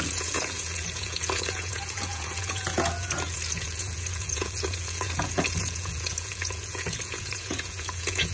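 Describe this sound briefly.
Garlic and red onion sautéing in oil in a stainless steel stockpot, giving a steady sizzle. A metal spoon stirs them, clicking and scraping against the sides and bottom of the pot.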